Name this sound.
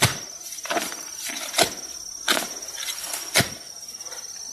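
chopping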